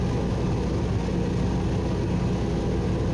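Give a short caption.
Massey Ferguson 4WD tractor's diesel engine running steadily under load, driving a rear rotavator that churns a flooded rice paddy into mud: puddling the field before rice planting.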